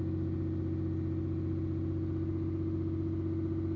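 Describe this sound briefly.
2009 Ram 3500's 6.7 Cummins diesel, with a 5-inch turbo-back exhaust, MBRP Quiet Tone muffler and FTE resonator, heard from inside the cab.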